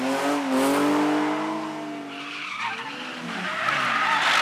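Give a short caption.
BMW E30 325i rally cars' straight-six engines revving hard and changing gear as they pass one after another, the engine note rising and falling in pitch.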